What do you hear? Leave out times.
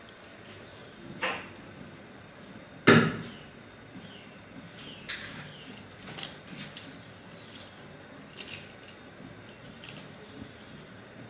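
Cooked chicken being pulled apart by hand over a plate: faint wet tearing and squishing with scattered small clicks and taps.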